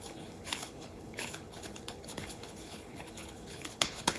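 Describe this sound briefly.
Disposable-gloved hands scooping and rolling minced beef kebab mixture into a ball: a soft, sticky crinkling and squishing.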